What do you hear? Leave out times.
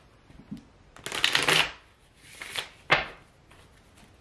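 Tarot cards being shuffled by hand.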